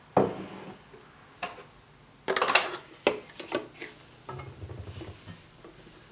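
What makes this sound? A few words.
stand mixer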